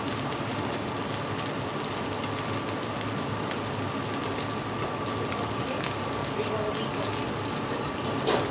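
Chicken wings frying on a hot flat-top griddle: a steady sizzling hiss with scattered small pops.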